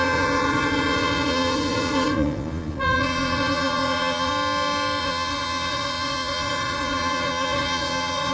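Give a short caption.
Diesel locomotive approaching with a low rumble that slowly grows.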